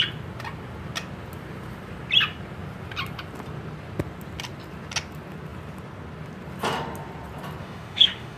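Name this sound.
budgerigar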